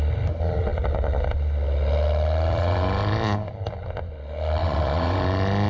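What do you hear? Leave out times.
Mini John Cooper Works R56's 1.6-litre turbocharged four-cylinder through a decatted, non-resonated exhaust, heard right at the twin tailpipes while driving.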